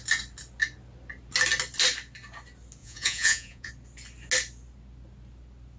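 Metallic clicks and clinks from an AR-style rifle being handled and set down on its bipod on a workbench, in several short clusters with the sharpest knocks about two seconds in and again about four and a half seconds in.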